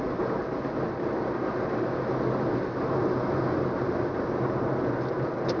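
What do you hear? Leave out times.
Inside a bus driving at speed on a highway: a steady drone of engine and road noise with a low hum underneath.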